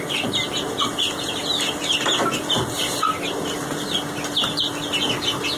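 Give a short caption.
A flock of young chickens (chicks) peeping.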